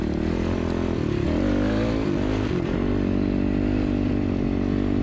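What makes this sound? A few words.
dirt bike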